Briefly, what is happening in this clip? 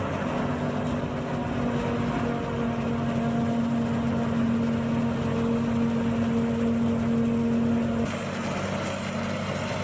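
New Holland FX450 self-propelled forage harvester running under load while chopping corn silage: a loud, steady machine drone with a strong held hum and rushing noise.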